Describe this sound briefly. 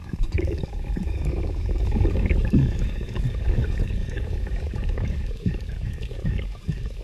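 Low underwater rumble of water rushing past a camera housing as a freediver descends, with scattered faint knocks.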